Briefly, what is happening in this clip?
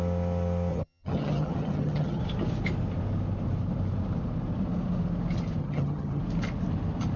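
Motorboat engine running steadily underway, with water and wind noise.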